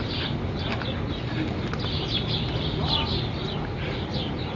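Small birds chirping in the background: short, high, falling notes, a few a second, coming in bursts.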